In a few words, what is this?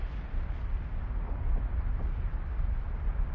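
rumble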